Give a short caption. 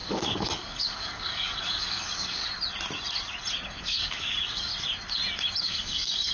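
Small birds chirping continuously in the background.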